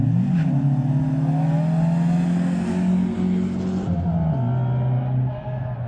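Retro rally car engine revving hard on a special stage. The pitch steps up near the start, holds steady, then drops about four and a half seconds in as the driver lifts off, and the engine gets quieter near the end.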